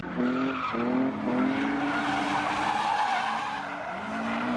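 A drift car's engine revving hard while its rear tyres skid as it slides sideways through a corner. The revs climb in several short pulls and are then held high, with the tyre screech loudest mid-slide. The revs dip briefly near the end and then build again.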